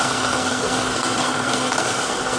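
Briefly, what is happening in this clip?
Sliced garlic, ginger, chives and bell pepper sizzling in hot peanut oil as they are stirred, with many small crackles and pops, over a steady low hum.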